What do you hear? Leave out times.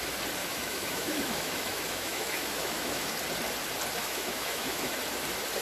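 Steady rush of water pouring and splashing from the buckets of a wooden water-lifting wheel.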